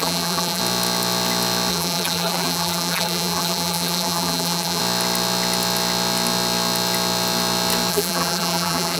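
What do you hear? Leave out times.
Steady electrical hum made of several fixed tones, with a few isolated sharp clicks scattered through it.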